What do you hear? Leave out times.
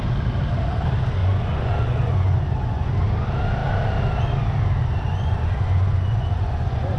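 Motor scooters and motorcycles running close by in slow, crowded traffic, a steady low rumble, with people's voices mixed in.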